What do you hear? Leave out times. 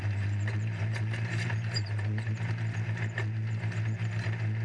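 Off-road race vehicle's engine running hard, heard from inside the roll-caged cab as a loud steady drone whose pitch steps up and down several times as the speed changes. Sharp knocks and rattles from the chassis and cage come through over the rough ground.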